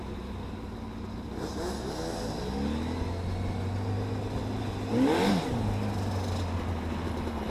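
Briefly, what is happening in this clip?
Quad bike (ATV) engines running and revving while riding.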